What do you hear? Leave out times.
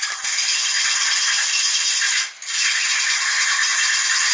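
Hand file scraping across steel in long strokes.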